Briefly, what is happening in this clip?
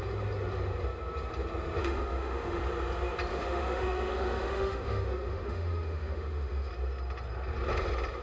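BMW Compact Cup race car's engine at full racing pace, heard from inside the stripped cabin. Its pitch climbs repeatedly under acceleration and drops back at gear changes and under braking for corners, over a steady low rumble of road and drivetrain noise.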